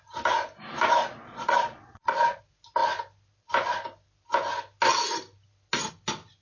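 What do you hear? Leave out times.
Kitchen knife slicing tomatoes on a wooden cutting board.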